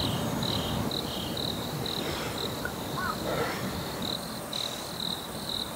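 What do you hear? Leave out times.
Outdoor ambience after a brief silence: an insect chirps in a steady, fast pulse, and a bird calls in short runs of arched calls, five or six at a time, over a faint low rumble of background noise.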